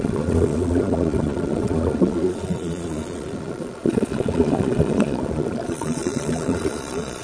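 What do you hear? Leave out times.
Scuba regulator breathing underwater.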